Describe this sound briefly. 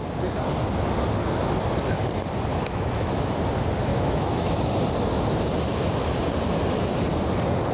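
Rushing whitewater creek.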